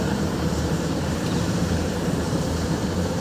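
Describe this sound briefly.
Heavy quarry crane's engine and hoist winch running steadily with an even low hum, lifting a crawler excavator on its cables.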